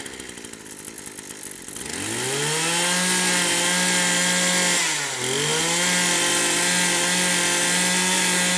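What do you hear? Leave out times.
Kawasaki TJ27 two-stroke brush cutter engine idling.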